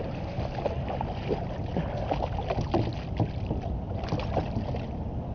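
A bass splashing at the surface beside a kayak as it is pulled in and lifted out, with scattered short knocks and handling noise against the hull over a steady low rumble. A louder splashy stretch comes about four seconds in.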